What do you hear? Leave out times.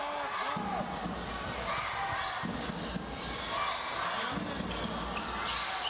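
Live basketball game in an echoing gym: the ball bouncing on the hardwood court, sneakers squeaking and voices from players and the crowd.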